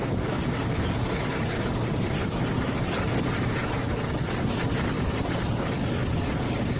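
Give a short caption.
Class 42 'Warship' diesel-hydraulic locomotive D832 pulling under power on its single working Maybach V12 engine. The engine is heard with a steady rush of wind on the microphone and running noise from the moving train.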